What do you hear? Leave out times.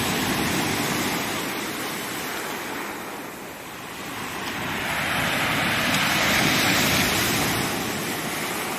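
Heavy storm surf breaking and washing up over a pebble beach, swelling and fading in three surges.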